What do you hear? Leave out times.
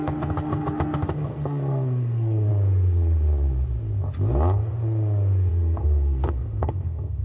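Toyota Corolla hatchback's 2.0-litre four-cylinder (M20A-FKS) being revved over and over while parked, the pitch climbing and falling about a dozen times.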